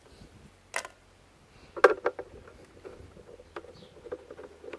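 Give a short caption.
Screwdriver working the screws inside a bread maker's metal pan chamber: scattered sharp clicks and taps of metal on metal, with a couple of longer stretches of grinding as the screws are turned out.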